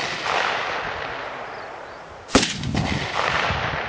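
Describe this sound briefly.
Single shots from an AK-pattern rifle.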